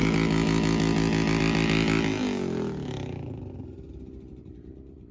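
Large cruiser motorcycle engine running close by with a deep, steady note, then its pitch drops and it fades out about two to three seconds in.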